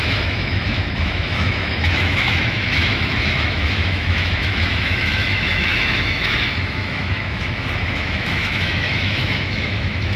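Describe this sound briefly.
Norfolk Southern double-stack container freight train rolling past close by, a steady low rumble of wheels on the rails.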